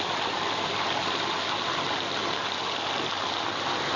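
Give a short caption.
Pond water gushing at full pressure out of an open bottom-drain purge pipe onto a concrete floor, a loud, steady rush. The ball valve is off the line, so nothing holds back the flow from the main pond.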